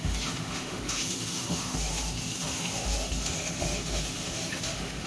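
Kitchen faucet running into a plastic food container in a stainless-steel sink, with splashing as a hand swishes the water around, and a few dull low bumps.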